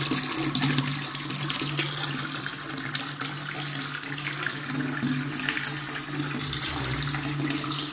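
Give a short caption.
Tap running steadily, its thin stream splashing into a washbasin already full of standing water, over a steady low hum.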